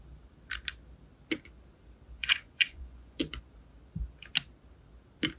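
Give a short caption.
Sealing wax beads clicking as they are picked out of a plastic box and dropped into a metal wax melting spoon: about a dozen light, irregular clicks.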